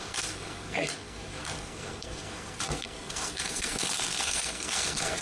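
Paper bag rustling and crinkling on a dog's head as it moves about on blankets, in scattered bursts that grow busier in the second half. About a second in, one short, loud vocal sound.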